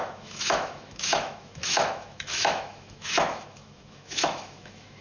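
Chef's knife slicing red cabbage on a plastic cutting board: seven slow, evenly spaced cuts, about one every two-thirds of a second, with a slightly longer pause before the last.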